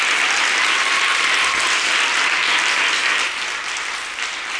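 Audience applauding, the clapping fading from about three and a half seconds in.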